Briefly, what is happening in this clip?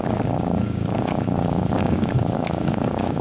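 Kitten purring steadily at close range while kneading and mouthing a fleece blanket, with many small clicks and scratches from its claws and mouth.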